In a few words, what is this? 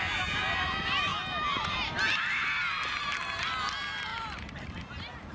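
people shouting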